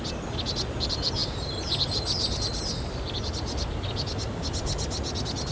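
Nestlings begging in the nest, rapid high-pitched chirps in short trains, with a quieter gap about halfway through.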